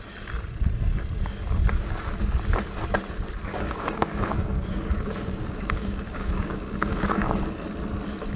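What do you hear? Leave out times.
A Diamondback Mason Pro hardtail mountain bike rolling over a dirt singletrack: the knobby tyres crunch over dirt and loose stones, and the bike rattles and knocks over bumps.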